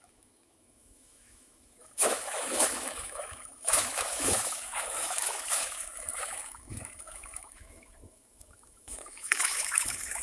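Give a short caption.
Shallow floodwater splashing as bamboo cone fish traps are plunged down and people wade.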